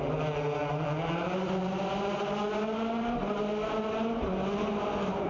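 Citroën DS3 WRC rally car's turbocharged four-cylinder engine accelerating hard out of a tight corner. It is loud, and its pitch climbs, then drops back at upshifts about three and four seconds in.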